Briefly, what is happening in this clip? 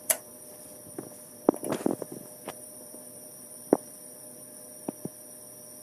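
A scatter of light clicks and knocks from the clear acrylic lid of a micropipette puller being swung shut and the instrument being handled.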